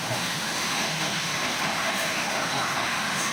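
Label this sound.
sizzling pan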